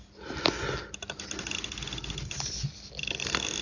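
FHF 72 watch movement being wound by turning its crown with the fingers: the click rides over the ratchet wheel in two runs of rapid ticks, with a short pause about three seconds in, as the mainspring is wound up.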